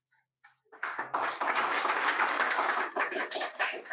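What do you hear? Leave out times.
A small group clapping: a few scattered claps.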